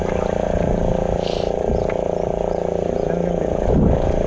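A small fishing boat's motor idling with a steady, rhythmic chug, and one brief louder sound about four seconds in.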